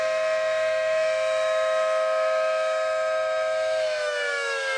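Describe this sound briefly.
ACA Allertor 125 10/12-port rotating siren sounding the attack signal, loud.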